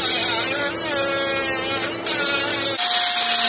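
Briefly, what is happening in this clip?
A high-speed rotary tool with a pink grinding stone grinds down welds on a wire fan guard, its steady motor whine under a wavering grinding hiss as the stone bites.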